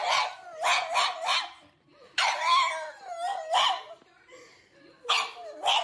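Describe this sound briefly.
A small black pug giving a run of high-pitched yips and howling calls, coming in bursts of several short calls at a time with brief pauses between.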